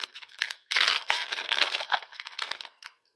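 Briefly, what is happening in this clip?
Foil wrapper of a Magic: The Gathering booster pack being torn open and crinkled in the hands. It comes as two spells of crackling.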